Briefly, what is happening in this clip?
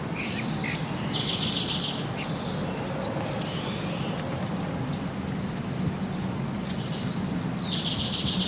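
Birds chirping in a looped recording.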